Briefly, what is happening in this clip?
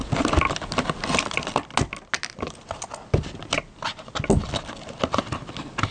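Plastic packaging bag crinkling and cardboard box being handled, with irregular crackles and clicks as the bag is pulled loose from the box.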